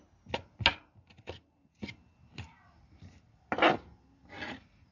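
Knife scraping and cutting the spines off a nopal (prickly pear cactus pad): about nine short, separate strokes. The loudest and longest strokes come near the end.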